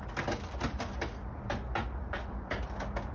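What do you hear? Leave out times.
Eurasian collared doves pecking seed off a windowsill.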